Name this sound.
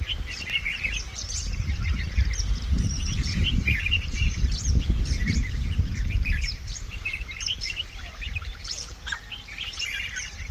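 birds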